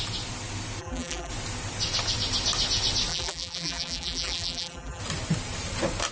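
Wiring-harness connectors being unplugged one by one from a photocopier's DC controller board, giving a few faint clicks over a steady low rumble. A rapid pulsing high buzz runs for about three seconds in the middle.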